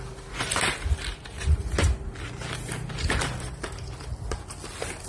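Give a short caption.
Cardboard packaging of a coloured-pencil set being handled: the printed sleeve and inner tray rub, slide and knock in scattered scrapes and taps.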